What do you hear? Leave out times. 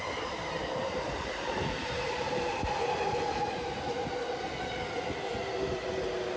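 Electric commuter trains, including a JR East E233 series, running past on the tracks. A motor hum slides up and down in pitch over the rumble of wheels on rail, with clicks at the rail joints.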